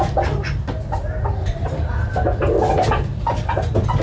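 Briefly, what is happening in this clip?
Rooster clucking in short calls, among scattered light taps and clicks.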